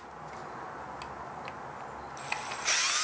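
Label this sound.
drill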